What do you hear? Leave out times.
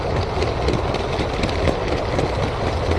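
LEGO train running along plastic LEGO track.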